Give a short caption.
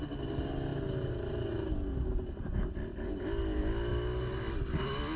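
Dirt bike engine ridden hard, its pitch rising and falling over and over as the throttle is opened and closed through the gears, over a constant rush of noise.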